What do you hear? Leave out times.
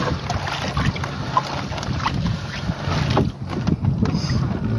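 Gillnet being hauled in by hand over the side of a small wooden boat at sea: scattered clicks, knocks and wet rustling of net and floats against the hull, over a low steady hum and wind on the microphone.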